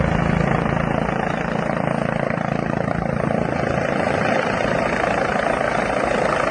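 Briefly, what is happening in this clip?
Eurocopter EC135 T2 twin-turbine helicopter coming in to land.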